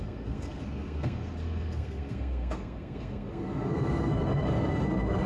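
A low steady rumble that grows louder about two-thirds of the way in, joined by a steady high whine: a jet airliner passing low overhead.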